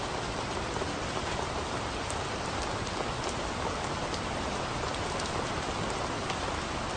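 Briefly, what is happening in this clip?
Steady rain: an even, unbroken hiss with faint scattered drop ticks.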